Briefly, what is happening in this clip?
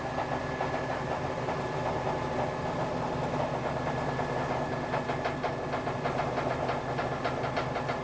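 Truck engine and hydraulic pump of an HSL20 lift body running steadily while the platform is raised.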